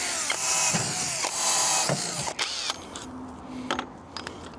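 PIT cordless drill-driver boring into the metal of a car roof rack, its motor whine rising and falling under load. The drilling stops about halfway through, leaving a few sharp clicks.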